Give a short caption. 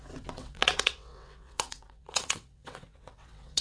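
Aluminium Coke can being squeezed and crushed in leather-gloved hands.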